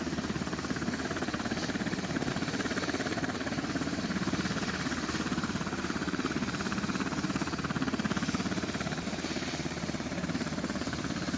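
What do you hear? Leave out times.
Navy Seahawk helicopter running on the flight deck, its main rotor turning and engines running steadily.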